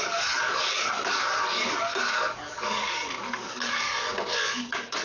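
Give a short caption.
Metal spoon stirring liquid in a stainless steel saucepan, scraping and clinking steadily against the pan's sides and bottom, with a few sharper clinks.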